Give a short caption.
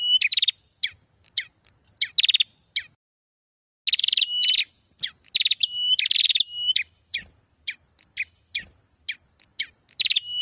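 Prenjak bird-lure recording.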